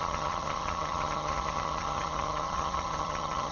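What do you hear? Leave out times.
Small portable air compressor running steadily, inflating a large balloon through its hose.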